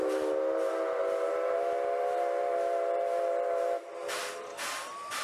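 Steam whistle of the C11 207 steam locomotive sounding one long, steady blast of about four seconds. After it cuts off, rhythmic hissing puffs of steam come back, a little over two a second.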